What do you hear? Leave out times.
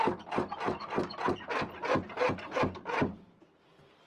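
Restaurant kitchen work: water running from a tap in two spells.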